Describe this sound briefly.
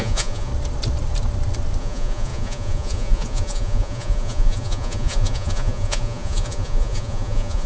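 Douglas fir logs burning in a fireplace, crackling with small irregular pops over a steady low rumble.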